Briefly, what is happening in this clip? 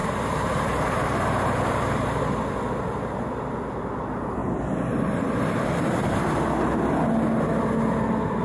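Vehicles ploughing through deep floodwater on a road, their tyres throwing up a heavy spray.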